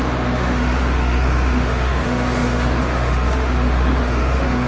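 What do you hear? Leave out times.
Tractor-driven Cloverdale 500 T vertical feed mixer running steadily, a constant low engine and auger hum, as it finishes chopping the core of a wet baleage bale of alfalfa-grass.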